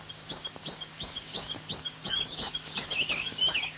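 A bird calling with a short chirp repeated about three or four times a second, growing louder as it goes.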